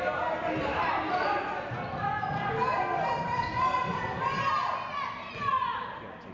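Basketball game in a large gym: a ball dribbled on the hardwood floor, sneakers squeaking, and players and spectators calling out, all echoing in the hall.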